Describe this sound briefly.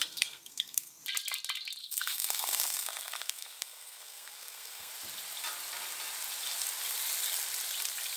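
Slices of black bolete mushroom frying in lard in a steel wok, stirred with a metal spatula. A few knocks and clatters come first.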